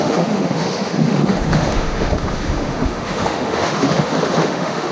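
Sea waves washing and surging against a rocky shore, with wind buffeting the microphone.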